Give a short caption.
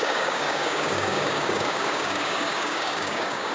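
Mil Mi-8-type twin-turbine helicopter flying past low overhead.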